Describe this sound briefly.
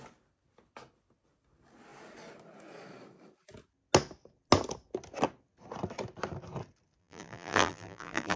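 Toy packaging and plastic parts being handled by hand: two spells of soft scraping or sliding.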